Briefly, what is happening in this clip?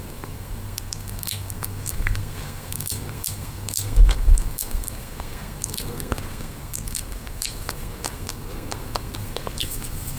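ASMR mouth sounds close to the microphone.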